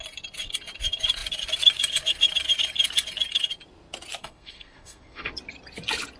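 A pointed metal tool scraping a rust plug out of a small brass fuel-line fitting from a diesel grader's fuel system: rapid scratching strokes with a thin squeaky tone, stopping a little before halfway, followed by a few light clicks and taps.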